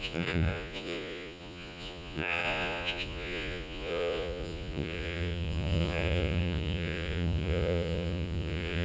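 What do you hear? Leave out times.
Mountain bike ridden along a dirt singletrack, heard from a camera on the bike or rider. Tyres roll and the bike rattles.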